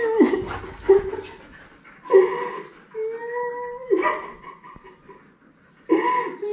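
Long, wavering, whimpering cries in several spells with short breaks, from a man fake sobbing into his hands and a German Shepherd puppy whimpering in answer.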